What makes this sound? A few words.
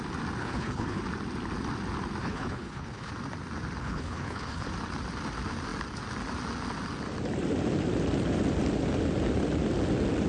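rain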